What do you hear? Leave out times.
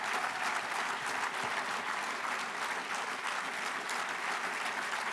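Large audience applauding steadily: a sustained, unbroken round of clapping.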